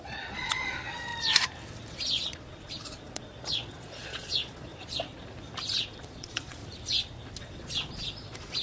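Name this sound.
rooster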